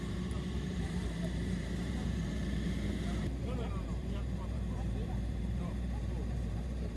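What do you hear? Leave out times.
Towable rental generator running with a steady low engine drone and a few steady tones above it, heard up close. Faint voices and movement sounds lie under it.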